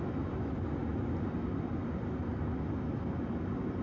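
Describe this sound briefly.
Jet airliner in flight, heard inside the cabin: a steady, low rumble of engines and rushing air.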